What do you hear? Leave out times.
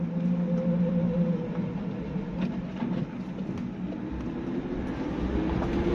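Suzuki Jimny's 1.5-litre four-cylinder petrol engine pulling along a rough dirt track, heard inside the cabin, its revs rising and falling with the terrain.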